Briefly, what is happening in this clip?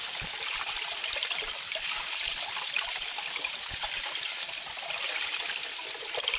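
Underwater water noise heard through the submerged boat camera's microphone: a steady crackling hiss with many faint, scattered clicks and occasional soft knocks.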